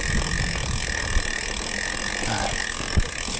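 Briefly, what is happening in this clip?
Mountain bike ridden over rough dirt trail: tyres rumbling, with knocks and rattles over bumps.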